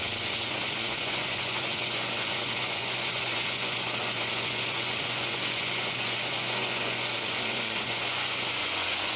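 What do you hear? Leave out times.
Battery-powered Husqvarna 325iLK string trimmer running steadily at full speed with .080 square trimmer line, edging grass along a concrete curb: a constant motor hum under the hiss of the spinning line cutting grass and striking the concrete edge.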